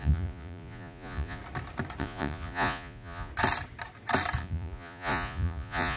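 Metal ramrod striking down inside the barrel of a muzzle-loading bacamarte (blunderbuss) as the charge is rammed home for a shot. It makes about ten sharp, ringing clinks and knocks, irregularly spaced at roughly one or two a second.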